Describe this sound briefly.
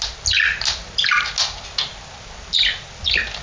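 Budgerigar giving short chirps throughout, mixed with the light clicks and knocks of the small plastic cap it noses along the hard floor.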